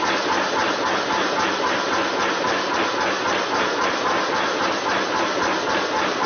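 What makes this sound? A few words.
power hammer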